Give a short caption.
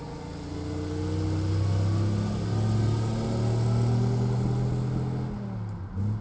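Vintage truck engines driving past on a road: a red vintage fire truck's engine grows louder as it approaches.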